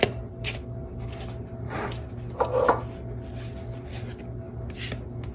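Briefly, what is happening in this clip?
Light clicks and rustles of hands handling an opened cardboard tube of refrigerated biscuit dough and dough on a plate.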